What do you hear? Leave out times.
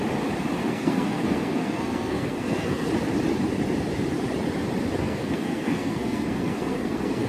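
Ocean surf breaking and washing up a sandy beach in a strong wind.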